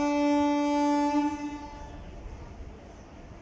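Horn of an approaching electric local train: one long blast starting a moment in, held for about a second and a half and then fading away.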